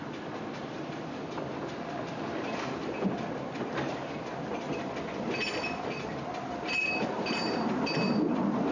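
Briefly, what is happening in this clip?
Narrow-gauge 0-6-2 well tank steam locomotive running slowly round its train on the loop.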